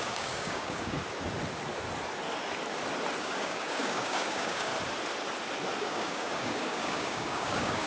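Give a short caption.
Steady rushing noise of wind and sea waves, with the wind partly on the microphone. No engine or horn note stands out.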